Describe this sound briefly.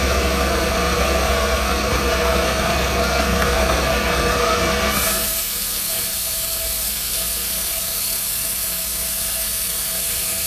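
Vertical milling machine running with a steady motor hum and spindle whine.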